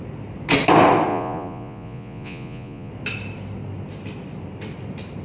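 A 30-pound Elong Meng Yuan traditional bow shot: two sharp cracks a fifth of a second apart as the string is loosed and the arrow strikes the foam target, the second the loudest with a short ring-out. Light clicks and rattles follow as the next arrow is taken and nocked.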